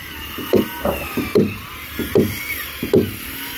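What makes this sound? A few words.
hammer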